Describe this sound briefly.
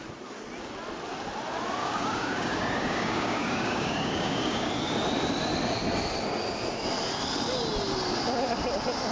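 Snow tube being towed along the snow by a tube-tow lift: a steady rushing noise, over which long whistling tones slowly glide up and down in pitch.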